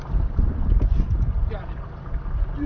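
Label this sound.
wind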